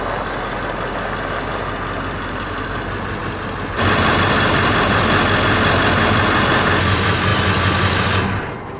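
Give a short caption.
Diesel Ford F-350 pickup carrying a truck camper, driving with steady engine and road noise.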